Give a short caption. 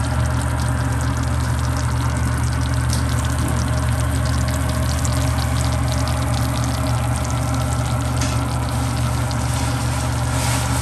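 Freshly baked doria (Japanese rice gratin) faintly sizzling and crackling in its glass baking dish, over a steady low hum.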